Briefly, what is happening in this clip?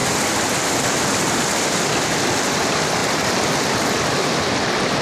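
Fast-flowing mountain river rushing over choppy rapids, heard close to the water surface: a steady, even rush of water.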